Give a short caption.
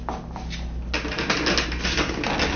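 Predator 3500 inverter generator being slid and turned around on a table top: irregular scraping and clattering of its housing against the surface, over a steady low hum.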